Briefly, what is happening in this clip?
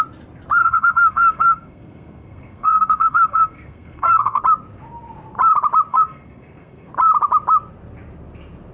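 Zebra dove (perkutut) calling.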